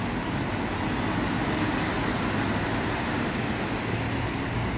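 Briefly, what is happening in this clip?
Articulated lorry reversing, its reverse alarm beeping steadily over the diesel engine and street noise.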